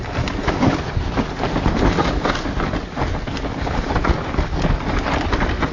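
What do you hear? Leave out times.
Mountain bike riding down a dirt trail covered in dry fallen leaves: tyres crackling through the leaves and over the dirt, with irregular knocks and rattles from the bike over bumps.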